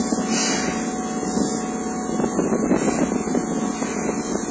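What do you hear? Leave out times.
Keihan 6000 series electric commuter train standing at a station platform. Its onboard equipment hums steadily, with a faint constant whine.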